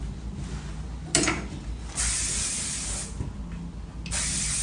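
Aerosol hairspray sprayed in two bursts of about a second each, setting the finished curls: a sharp click a little over a second in, a hissing burst about two seconds in, and a second burst near the end.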